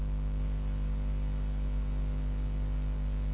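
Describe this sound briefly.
Steady electrical mains hum with a layer of hiss in the recording chain, unchanging throughout.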